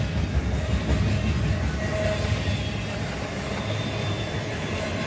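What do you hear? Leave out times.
Double-stack intermodal container train rolling past at close range: steel wheels on the well cars rumbling steadily over the rails, with a faint high wheel squeal.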